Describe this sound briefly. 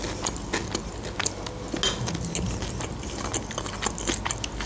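Close-miked eating: crunching bites of breaded, fried chicken cutlet and chewing, with mouthfuls of creamy broccoli soup, giving many short, sharp mouth clicks and crunches scattered throughout.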